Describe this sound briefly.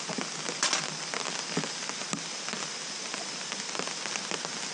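Steady rain, with many irregular drops tapping sharply close by and a few louder ones.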